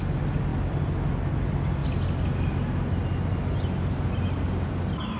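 Outdoor ambience: a steady low rumble with a few faint, short bird chirps over it.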